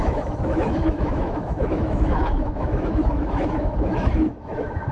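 A passenger train passing close by at speed: a loud, steady rumble of wheels on rail that drops away suddenly about four and a half seconds in.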